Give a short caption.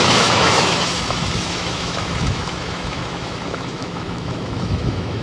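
Monighan 9W walking dragline working: a steady machinery drone as the emptied bucket is hoisted and the machine swings.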